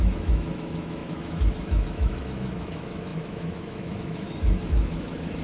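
2015 Chrysler 200 idling steadily, heard faintly, with several short low thumps of wind on the microphone.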